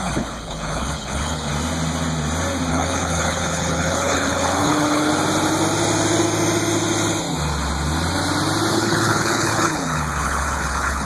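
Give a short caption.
New Holland 12D Turbo wheel loader's turbocharged diesel engine working under load, revving up and dropping back again and again as the loader shifts dirt, with several rising and falling swells in engine pitch.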